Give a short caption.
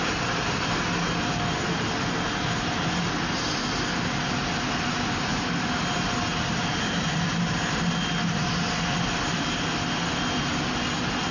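Steady running noise of dairy processing plant machinery: a constant rushing drone with a couple of faint steady hum tones under it.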